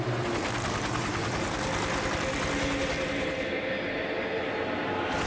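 Rapid fluttering rattle of a night-flying insect's wings, easing about two thirds of the way through and flaring again near the end.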